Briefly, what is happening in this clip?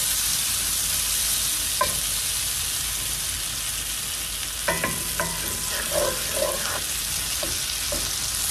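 Butter melting and sizzling in a cast iron skillet, a steady fine hiss. A wooden spatula pushing the butter cubes around the pan gives a few sharp ticks and scrapes.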